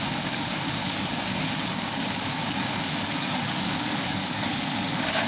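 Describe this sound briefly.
Thin-sliced beef sizzling as it fries in a nonstick pan, with a few sharp clicks and scrapes of metal tongs turning the meat.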